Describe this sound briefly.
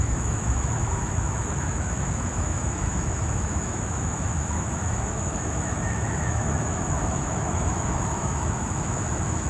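Crickets trilling in a steady, unbroken high-pitched chorus, over a low background rumble.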